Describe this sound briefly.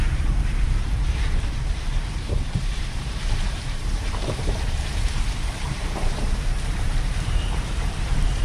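Inside a vehicle's cab driving slowly through shallow floodwater on a dirt road: steady low rumble of engine and tyres.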